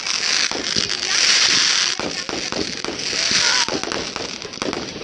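Aerial fireworks going off: many sharp bangs of shells bursting overhead, coming thickest near the end, with a rushing hiss that swells up about one and a half seconds in.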